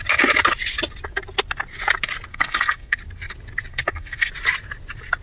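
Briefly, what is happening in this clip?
Hard 3D-printed plastic parts being handled and fitted together on a desk.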